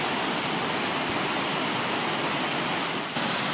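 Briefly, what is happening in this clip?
Forest stream rushing and splashing over rocks and small waterfalls, a steady, full roar of water.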